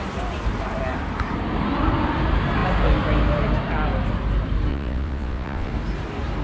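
Outdoor city ambience: indistinct voices of people close by, over a steady low rumble.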